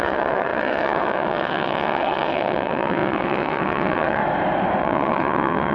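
Twin turbofan engines of an F-15E Strike Eagle running at taxi power as the jet rolls slowly along the taxiway: a loud, steady jet rush with a faint high whine over it.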